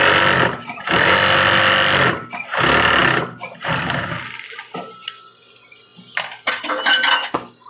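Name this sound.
sewing machine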